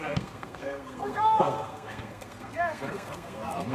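Men's voices calling out in short shouts, the loudest about one and a half seconds in and another near three seconds, over a low murmur of background noise.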